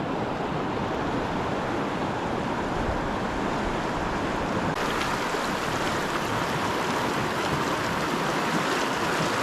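River running fast and slightly high, a steady rushing of flowing water.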